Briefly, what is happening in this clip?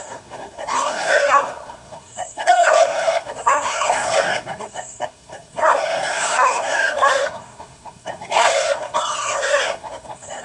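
Chickens in a backyard flock calling almost without pause, one call after another with only short breaks.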